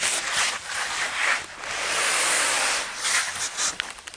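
White foam packing blocks being handled and pulled apart on a desk: rubbing and scraping noises, with the longest, loudest scrape in the middle.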